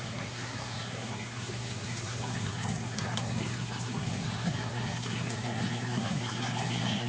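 Aquarium filter running with a steady low hum and water trickling.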